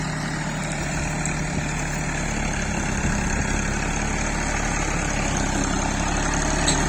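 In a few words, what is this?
tractor engine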